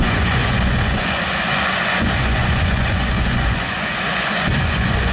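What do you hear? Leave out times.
Jet engine of a jet-powered pickup truck running loudly at a standstill. The sound changes abruptly a few times.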